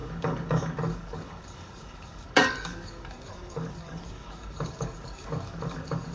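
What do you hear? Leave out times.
A spoon stirring sugar in a stainless steel skillet while it dissolves, scraping and clinking against the pan at irregular moments.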